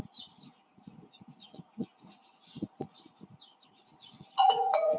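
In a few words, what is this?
chime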